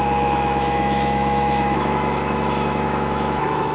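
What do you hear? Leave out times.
Craftplus electric edge-burnishing machine's motor running with a steady hum, its tone stepping slightly up or down a few times. The grooved burnishing wheel spins while a leather strap's edge is held against it to burnish the edge.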